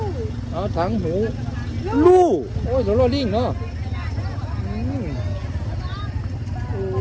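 Short phrases of speech over a steady low background rumble.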